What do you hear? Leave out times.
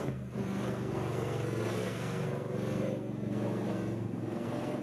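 Old square-body pickup truck's engine running at high revs under heavy load as it churns through deep mud, with the rush of mud and water thrown by the tyres.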